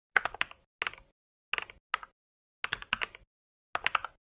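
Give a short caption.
Typing on a mechanical keyboard: short runs of a few keystrokes at a time.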